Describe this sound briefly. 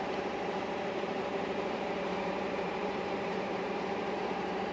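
Kubota combine harvester's diesel engine and machinery running steadily, heard up close, with a constant even hum.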